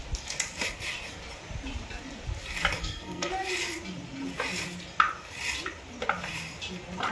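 Kitchen knife slicing a red onion over a stainless steel bowl, the blade clicking and clinking irregularly against the bowl's rim.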